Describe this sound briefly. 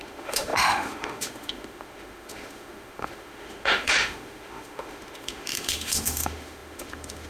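Close-miked eating of a balut topped with chopped chilies: biting and chewing, with crackling and clicking as the eggshell is peeled and picked. Sharp clicks run throughout, with several louder bursts along the way.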